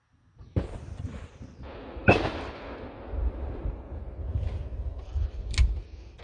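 Fireworks going off: a run of sharp bangs and cracks starting about a second in, the loudest about two seconds in and another near six seconds. Each bang trails off in a fading crackle over a low rumble.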